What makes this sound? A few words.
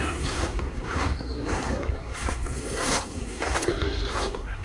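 footsteps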